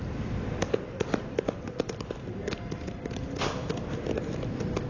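Irregular sharp clicks and taps, several a second, over a low steady background hum, with one brief rushing swell a little past the middle.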